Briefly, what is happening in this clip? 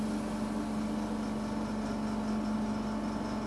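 Steady mechanical hum with a constant low tone.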